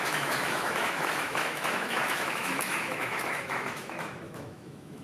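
Audience applauding, fading out about four seconds in.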